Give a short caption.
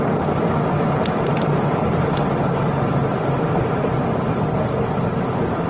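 A car driving along a road, heard from inside the cabin: steady engine and tyre noise.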